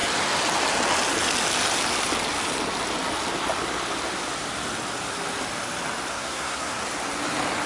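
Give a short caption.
Cars passing over a wet road, their tyres hissing in slow swells.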